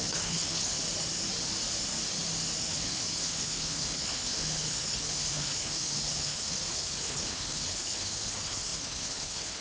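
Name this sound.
cicada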